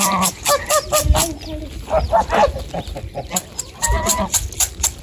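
Domestic geese honking in short calls, the clearest at the start and about four seconds in, among a flock of chickens and geese feeding on bare ground. A steady run of quick sharp taps comes from the birds feeding right by the microphone.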